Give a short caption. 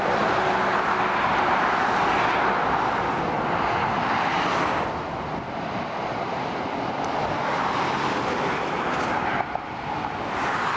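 Steady dual-carriageway traffic: heavy lorries and cars pass below one after another, their tyre and engine noise swelling and easing with each vehicle.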